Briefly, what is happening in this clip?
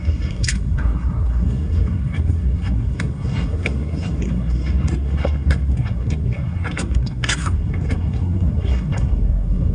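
A person eating McDonald's food: chewing and biting with many sharp, crunchy mouth clicks over a steady low hum.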